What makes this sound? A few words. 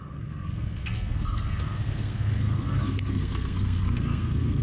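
motorcycle engine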